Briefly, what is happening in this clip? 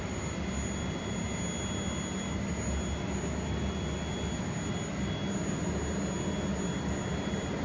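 ShopBot CNC router spindle running with a steady high whine while its 2-inch insert carbide bit cuts the wood board.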